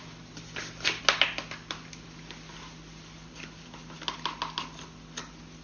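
Light rustling and clicking of a paper flour bag and a plastic measuring cup as flour is tipped into the cup, in short clusters about half a second in and again around three and a half to four and a half seconds in, over a steady low hum.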